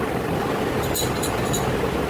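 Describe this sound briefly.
Steady low mechanical hum.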